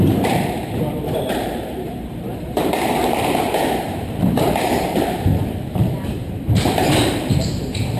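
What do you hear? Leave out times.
Squash rally in a hall.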